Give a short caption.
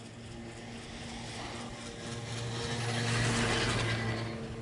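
A chairlift ride with wind on the microphone and a low, steady hum from the lift's haul rope running over the tower sheaves.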